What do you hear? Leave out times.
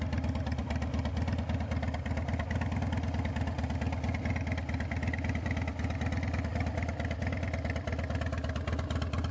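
2006 Harley-Davidson Dyna Super Glide's Twin Cam 88 V-twin idling steadily through aftermarket Vance & Hines mufflers.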